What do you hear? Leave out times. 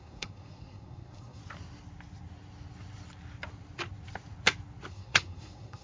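Polymer trigger-group section of a Kel-Tec RFB rifle being worked loose and rotated out of the receiver by hand: irregular plastic-and-metal clicks and knocks.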